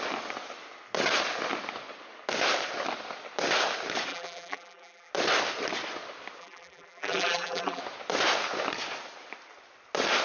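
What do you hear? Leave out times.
A 120-shot, 25 mm compound fireworks cake (NICO 'Harder! Faster! Louder!') firing shot after shot in its first phase of silver glitter mines and coloured palm bursts.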